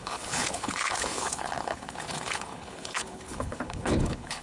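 Footsteps on asphalt with scattered short scuffs and clicks, and one loud dull thump about four seconds in.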